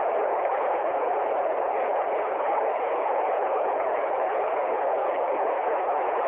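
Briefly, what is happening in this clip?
Shallow stream running steadily over rocks: an even, unbroken rush of water.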